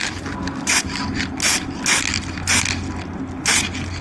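Aerosol spray-paint can sprayed in short hissing bursts, six or seven quick puffs each a fraction of a second long, dusting a light coat of paint onto small bolts.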